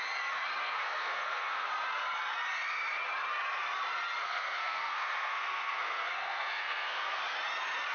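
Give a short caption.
A crowd screaming and cheering without let-up, a dense wall of many high-pitched voices.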